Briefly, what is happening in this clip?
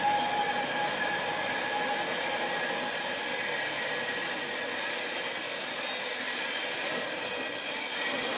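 Electric InterCity train hauled by a Class 91 locomotive running past on the station tracks: several high, steady whining tones over the rumble of the wheels.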